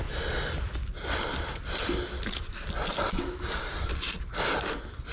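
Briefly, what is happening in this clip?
Mountain e-bike on a rough trail: irregular crunching, scraping and rattling from the tyres and bike over a steady low rumble.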